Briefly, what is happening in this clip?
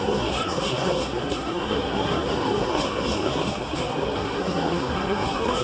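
Loaded hopper wagons of a long freight train rolling past close by.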